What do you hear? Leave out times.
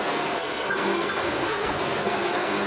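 Truck-mounted borewell drilling rig running steadily: an even mechanical noise with several steady hums from its engine and drilling gear.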